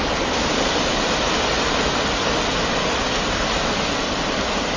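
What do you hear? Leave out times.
Ocean surf breaking on a rocky shore, a steady rush of waves without a break.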